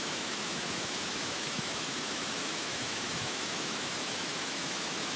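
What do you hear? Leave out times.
Small waterfall's falling water making a steady, even hiss.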